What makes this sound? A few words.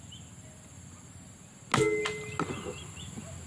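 air rifle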